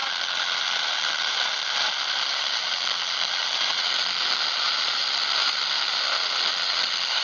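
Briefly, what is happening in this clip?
Radio receiver static hiss with no signal on the frequency.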